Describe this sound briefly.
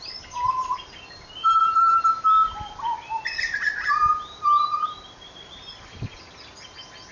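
Grey butcherbird singing.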